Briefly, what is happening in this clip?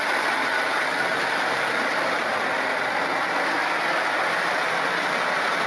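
A passenger express train moving along the platform with steady rail and running noise.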